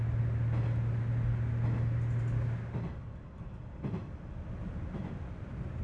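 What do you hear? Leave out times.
Tosa Kuroshio Railway 9640-series diesel railcar running along the line: steady engine drone and wheel-on-rail noise.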